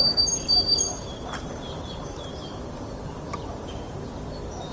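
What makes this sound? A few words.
songbird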